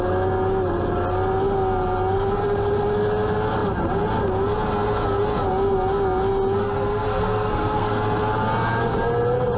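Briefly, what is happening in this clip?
Restrictor-class dirt-track sprint car's engine heard from the cockpit, running flat out at high revs with its pitch dipping and rising through the corners.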